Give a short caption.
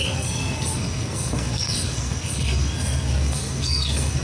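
Small birds chirping in short, falling calls over a steady high buzz and regular high ticking.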